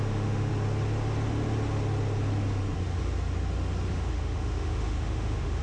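Sonex YX light aircraft's engine and propeller droning steadily at low power on final approach. The note drops a little about two and a half seconds in.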